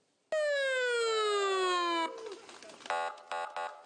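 Ambulance siren: one loud wail starting about half a second in, falling steadily in pitch for under two seconds, then cutting off abruptly, followed by quieter short pulsing tones near the end.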